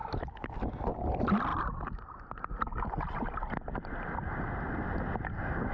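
Seawater sloshing and splashing around a camera held at the surface in choppy surf, with breaking waves, the water noise briefly dropping away about two seconds in.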